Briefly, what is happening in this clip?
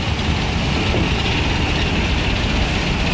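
Heavy diesel bus engines running at low speed, a steady low rumble.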